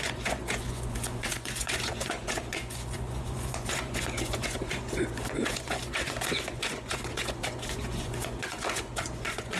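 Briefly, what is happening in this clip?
A tarot deck being shuffled by hand: a dense run of quick, irregular card clicks and flicks, over a low steady hum.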